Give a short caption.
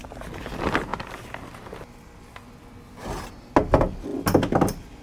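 Handling noise.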